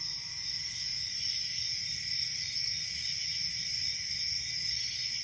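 Crickets chirping steadily and faintly, with a low even rumble beneath.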